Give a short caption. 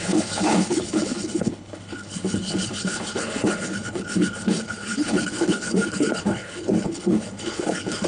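Steel wool scrubber scouring the bottom of a stainless steel pot with a wet vinegar, citric acid and baking soda paste, in rapid back-and-forth rubbing strokes that take off burnt-on milk.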